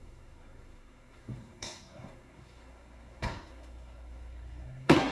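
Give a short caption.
Irregular sharp knocks and clacks from tools and parts being handled in a car's engine bay.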